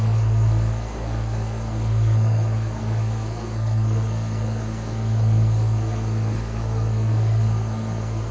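A low steady hum over faint hiss, swelling and fading every two to three seconds.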